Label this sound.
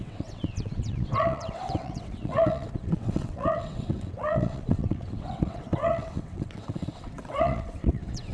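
dog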